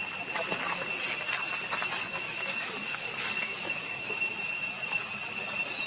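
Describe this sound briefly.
Steady high-pitched insect chorus, a constant two-note drone.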